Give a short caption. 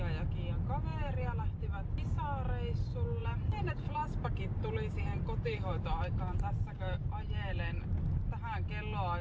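A woman talking over the steady low rumble of road and engine noise inside a moving car's cabin.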